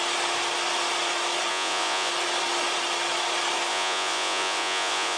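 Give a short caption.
Portable bench table saw running steadily, a continuous motor-and-blade whine.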